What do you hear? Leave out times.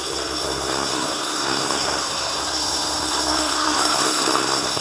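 Align T-Rex 500 electric RC helicopter running.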